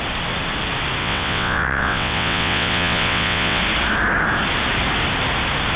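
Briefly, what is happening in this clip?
Heavy downpour of rain hitting the road and pavement, a steady loud hiss, with a car's tyres swishing through the water on the road.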